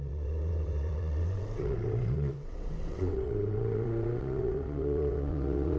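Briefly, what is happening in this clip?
Ferrari 488 Spider's twin-turbo V8 heard from the cockpit.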